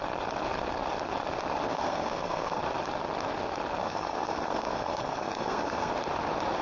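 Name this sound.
rain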